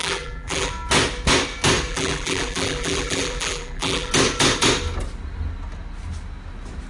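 A hammer strikes a hand impact screwdriver about fifteen times in quick succession, roughly three blows a second, each with a sharp metallic ring; then the blows stop. The shock of each blow is meant to loosen a seized cross-head screw in an alternator housing.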